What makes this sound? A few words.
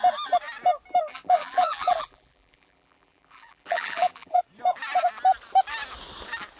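goose call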